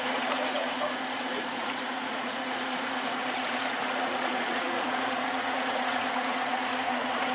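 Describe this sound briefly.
A boat's motor running steadily while cruising, with water rushing and splashing along the hull.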